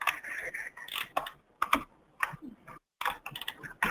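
Irregular, fairly quiet clicking and tapping on a computer keyboard while someone works at a computer.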